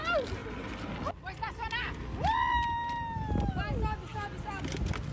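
Hard plastic wheels of a drift trike rolling over pavement with a low rumble, under shouted calls and one long, high yell that falls away at its end about two and a half to three and a half seconds in.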